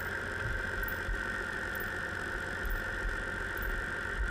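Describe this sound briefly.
Underwater sound of a boat's engine running steadily, a constant drone whose pitch drifts slowly.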